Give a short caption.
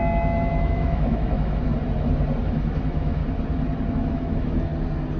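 Scania K280UB city bus heard from inside the passenger cabin while driving: its 9.3-litre five-cylinder diesel and ZF EcoLife automatic gearbox make a steady low rumble.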